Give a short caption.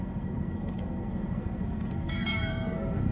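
Steady low rumble.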